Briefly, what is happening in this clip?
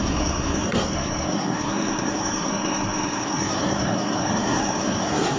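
Steady high-pitched drone of insects (crickets or katydids) in the riverside trees, with a few soft water swishes from the kayak now and then.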